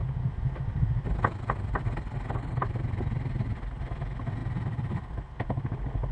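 Small hand tool scraping and clicking against a leather sheath, with a quick run of sharp clicks about one and a half seconds in and another pair near the end, over a low steady hum.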